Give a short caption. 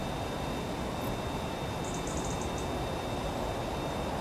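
Insect chirping.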